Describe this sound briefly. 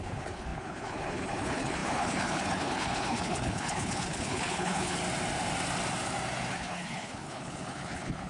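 Diesel single-deck buses running along a concrete guided busway.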